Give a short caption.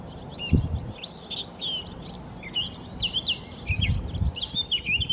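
Common merganser (goosander) ducklings peeping: a dense chatter of short, high chirps in quick clusters with brief pauses.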